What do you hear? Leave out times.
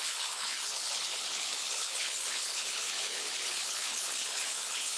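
Large right-angle disc sander grinding wood off a carved mandolin top, a steady whirring, scraping noise as it rough-carves the top down toward its drilled depth holes.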